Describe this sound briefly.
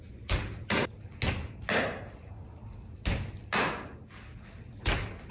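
A baseball repeatedly thrown against a steel-framed rebounder net and caught in a leather glove.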